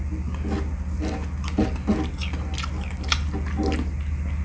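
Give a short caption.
A person chewing a mouthful of rice and saucy meat, with small wet mouth clicks and smacks, over a steady low hum.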